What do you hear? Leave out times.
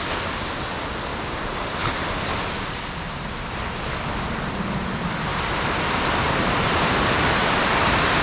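East Sea surf.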